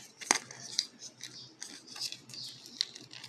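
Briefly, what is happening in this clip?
Hard plastic parts of a Playmates Mutatin' Raphael action figure being twisted and folded in the hands.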